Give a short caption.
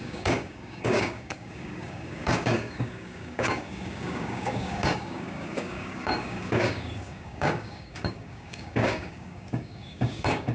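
Butcher's cleaver chopping goat meat on a round wooden chopping block.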